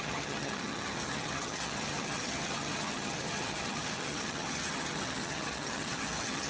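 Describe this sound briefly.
Automatic book sewing machine running among factory machinery: a loud, steady mechanical din with faint clicks running through it.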